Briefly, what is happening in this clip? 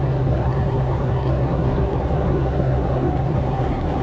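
Steady cab-interior noise of a semi-truck cruising at highway speed: a continuous low engine drone with a few steady held tones over road and tyre noise.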